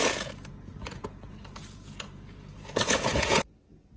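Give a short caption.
Metal spoon clicking and scraping in a plastic yogurt cup.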